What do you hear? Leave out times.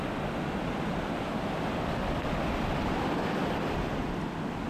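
Ocean surf breaking and washing up a sandy beach, a steady rush that swells a little now and then, with wind buffeting the microphone.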